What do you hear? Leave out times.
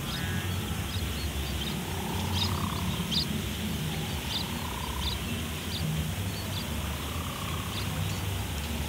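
Wind rumbling on the microphone, with a few faint bird-like chirps and scattered short ticks over it.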